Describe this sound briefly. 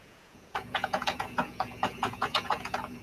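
Typing on a computer keyboard.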